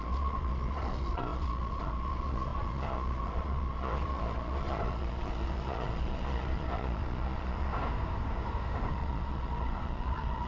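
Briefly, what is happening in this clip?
Electric commuter train running at speed, heard from inside the front car: a steady rumble with a high steady whine over it, and scattered clicks as the wheels pass over the track.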